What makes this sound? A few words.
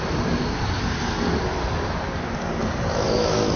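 road traffic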